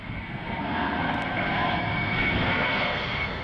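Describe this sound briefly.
Twin-engine turboprop airliner's engines and propellers running on the runway.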